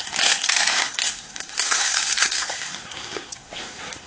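Foil and plastic snack wrappers crinkling as they are handled: a dense run of crackly rustles for about the first three seconds, then fewer and quieter.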